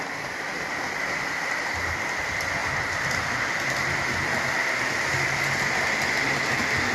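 HO scale model train running on the track, a steady rolling rumble with a higher motor whine, growing louder as it comes closer.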